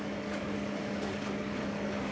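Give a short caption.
A heavy machine's engine running steadily while a steel railcar body is scrapped, with scattered sharp knocks of metal.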